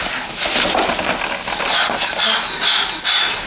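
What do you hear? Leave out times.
Moluccan (salmon-crested) cockatoo hissing in short, breathy huffs.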